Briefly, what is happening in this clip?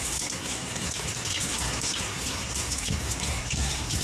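Rain falling and dripping.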